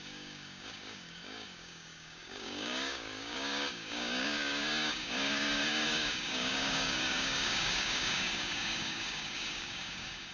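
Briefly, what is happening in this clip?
Dirt bike engine heard on board from the rider's helmet, revving up and down as the bike accelerates and shifts across the field.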